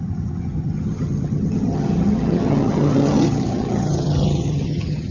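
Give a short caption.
Squarebody Chevy pickup's engine revving hard during doughnuts on grass.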